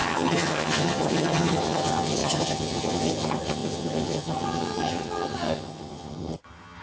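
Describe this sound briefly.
Rally car (BMW E46) racing past at full throttle with tyres skidding and loose gravel crackling.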